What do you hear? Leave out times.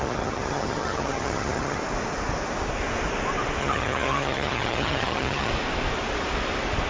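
Sea surf breaking on the beach at high tide, a steady rushing wash, with wind buffeting the microphone.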